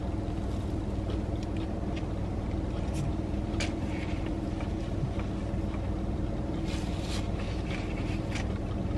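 Steady low hum inside a car cabin, typical of the car's engine idling, with a few faint rustles and clicks from eating.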